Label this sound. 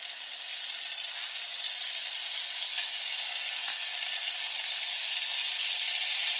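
sizzling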